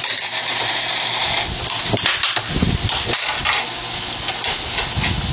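Air hockey table's blower fan running steadily, with rapid clicks and clacks on the table surface and a few dull thumps.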